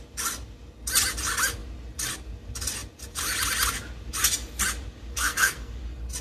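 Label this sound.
servo motor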